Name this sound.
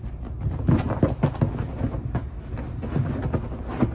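cat paws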